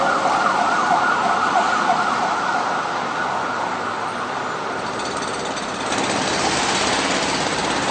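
A siren sounding over a steady rushing noise; the rushing grows brighter and louder about five seconds in.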